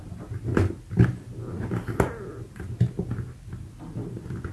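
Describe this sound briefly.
Fingertips rubbing and squeaking over a vinyl decal on a glossy chrome helmet shell as it is pressed down to work out the air: a run of short squeaks and rubs.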